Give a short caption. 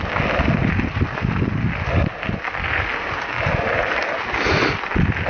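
Bicycle tyres rolling over a gravel trail: a steady crunching hiss with frequent small clicks and rattles from the bike.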